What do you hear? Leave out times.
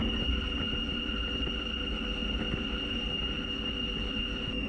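A 1¾-inch indexable insert drill cutting into a spinning 15-5 stainless steel part on a CNC lathe, with through-tool coolant spraying.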